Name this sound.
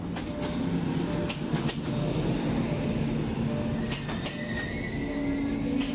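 train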